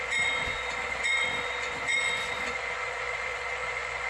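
Sound decoder of a model GE Dash 9 diesel locomotive playing its locomotive bell. Three bright dings come a little under a second apart over a steady engine hum; the bell stops about two and a half seconds in and the engine hum runs on.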